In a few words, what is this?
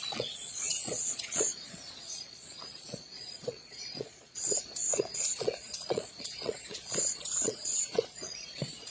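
lion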